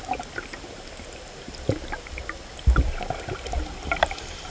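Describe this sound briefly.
Scuba diver breathing through a regulator underwater.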